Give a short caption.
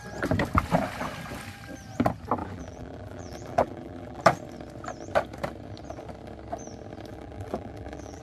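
Wood fire crackling on an open hearth, with sharp pops and clicks scattered throughout and small birds chirping in the background.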